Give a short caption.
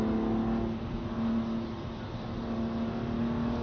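Car engine heard from inside the cabin under hard driving.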